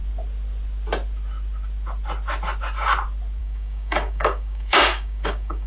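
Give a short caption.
Handling noise of a rusty metal train-lantern frame on a wooden workbench: scattered light clicks and taps with a few short scrapes.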